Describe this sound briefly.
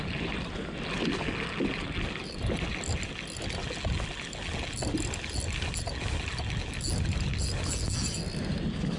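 Sea water lapping and slapping against the hull of a Galaxy Alborán FX2 fishing kayak, with a steady rumble of wind on the microphone and scattered short knocks.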